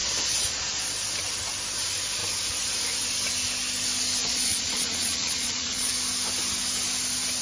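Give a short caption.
Automatic flat-bottle filling, plugging and capping machine running: a steady mechanical hum under a constant hiss from the turntable, feeders and air lines.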